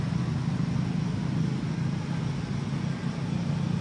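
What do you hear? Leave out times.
Steady low rumble with an even hiss over it, like distant road traffic.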